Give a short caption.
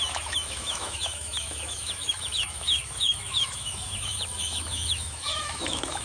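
A group of ducklings peeping continuously.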